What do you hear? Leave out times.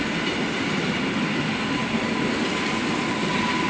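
EN57FPS electric multiple unit passing at speed.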